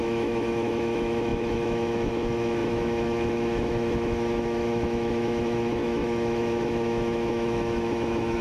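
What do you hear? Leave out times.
Simson moped's two-stroke engine running hard under way.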